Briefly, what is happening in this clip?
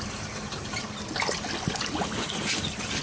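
Backyard aviary birds calling.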